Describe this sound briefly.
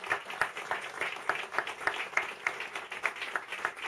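Audience applauding: a few first claps.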